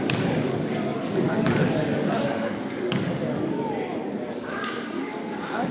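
A basketball bouncing a few times on a hardwood gym floor as a free-throw shooter dribbles before the shot, over a low murmur of spectators' voices in a large gym.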